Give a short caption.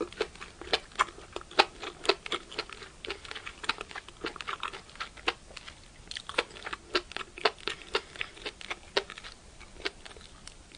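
A person chewing mouthfuls of sukiyaki close to the microphone: rapid small mouth clicks and chewing noises.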